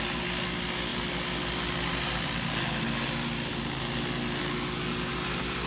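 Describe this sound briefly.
Pressure washer engine running steadily while water is sprayed.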